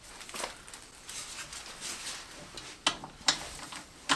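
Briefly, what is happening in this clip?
Scattered light metallic clicks and taps of a torque wrench and socket being handled on a suspension pinch bolt as the wrench is set and put to work.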